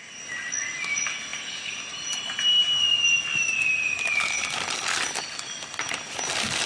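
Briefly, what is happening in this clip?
Clear plastic bag crinkling and rustling in bursts as it is handled and pulled away.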